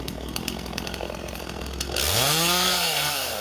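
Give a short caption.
Stihl two-stroke chainsaw cutting into a cedar block at full throttle.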